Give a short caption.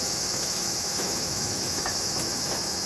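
Steady high-pitched drone of insects, with a few faint clicks and knocks from a wheelchair being handled.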